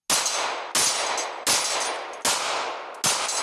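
Five handgun shots about three-quarters of a second apart, each followed by a long ringing decay, fired as a timed string.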